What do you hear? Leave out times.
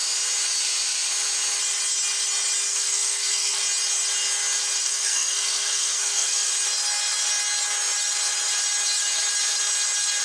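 Small high-speed rotary tool running at a steady speed, its fine bit grinding rust out of the stamped marking on a polished hammer head: an even whine over a strong hiss.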